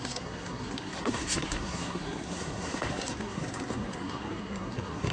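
Water lapping around an inflatable river raft drifting on calm water, with wind rumbling on the microphone. A sharp knock sounds about one and a half seconds in and another near the end.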